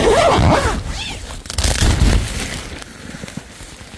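A wordless voice sliding up and down in pitch. About two seconds in it gives way to a short burst of loud crackling noise, then fades.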